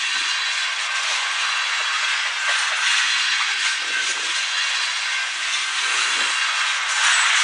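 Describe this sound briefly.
Loaded ethanol tank cars of a long freight train rolling past close by: a steady rush of steel wheels on rail, broken by scattered sharp clicks from the wheels.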